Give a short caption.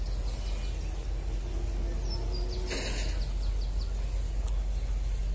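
Open-air ambience.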